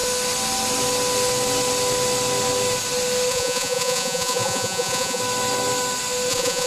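High-speed CNC spindle machining an aluminium plate: a steady high whine with a few overtones over the strong hiss of the air-mist coolant spray. The sound cuts out abruptly just before the end.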